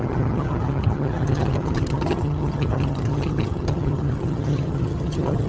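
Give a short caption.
Riding noise from a road bike: wind buffeting the handlebar-mounted camera's microphone over tyre rumble on asphalt, with scattered small clicks and rattles from the bike and mount.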